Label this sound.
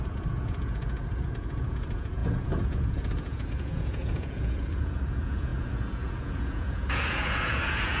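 vacuum cleaner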